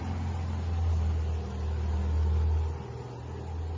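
Air-cooled flat-four engine of a Volkswagen Beetle pulling up a very steep street, a steady low drone that dips slightly about three seconds in.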